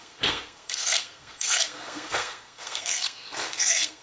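Short rasping strokes of an abrasive sharpener drawn along the steel blade of hand pruning shears, about seven strokes at uneven half-second intervals, working off the burr on the freshly sharpened edge.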